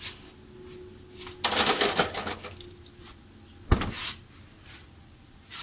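Damp laundry (a checked cloth) rustling as it is handled, then one sharp snap as it is shaken out and flipped over the washing line. A couple of faint knocks follow.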